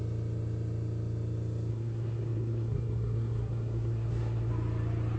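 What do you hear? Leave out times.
Sapporo Subway Tōzai Line rubber-tyred train running in the tunnel, heard from inside the car.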